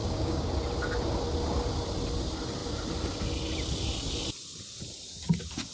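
Steady outdoor insect buzz with a low background hum. About four and a half seconds in it cuts off abruptly to a quieter room, and a single sharp knock follows about a second later.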